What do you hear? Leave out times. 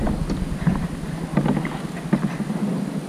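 Small waves lapping and slapping against the plastic hulls of two sit-on-top kayaks lying side by side, with irregular knocks and taps.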